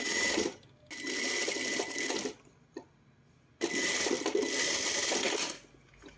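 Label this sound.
sewing machine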